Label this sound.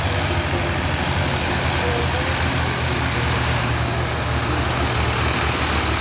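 tractor engine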